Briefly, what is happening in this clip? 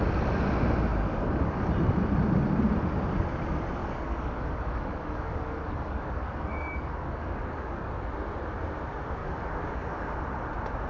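Wind rumbling on the camera microphone, mixed with road and city traffic noise, while riding a recumbent bicycle alongside cars; a steady, unpitched rush that swells a little now and then.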